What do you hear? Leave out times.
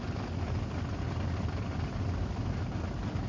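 Outerlimits performance catamaran's engines idling, a loud, low, steady running sound that does not change.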